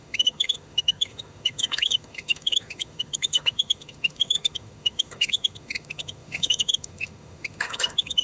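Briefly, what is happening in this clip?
A flock of European goldfinches twittering: fast runs of high chattering calls with short gaps between them.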